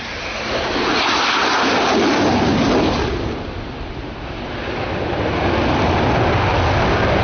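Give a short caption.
Eurofighter Typhoon's twin EJ200 turbofan engines.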